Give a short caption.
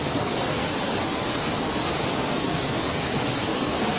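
Steady rushing of water, an even, unbroken noise that neither rises nor falls.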